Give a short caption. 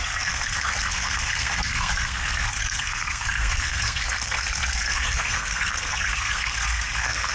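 Small woodland stream trickling and splashing over a low cascade: a steady babble of running water with a low rumble beneath.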